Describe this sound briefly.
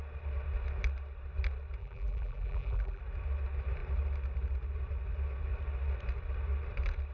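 Wind buffeting the microphone of a camera on a moving bicycle, a steady low rumble with occasional sharp clicks.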